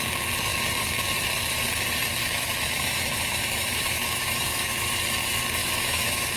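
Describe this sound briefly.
Electrogas welding arc of a railless automatic welding carriage, crackling and hissing steadily as it welds a vertical seam in steel plate.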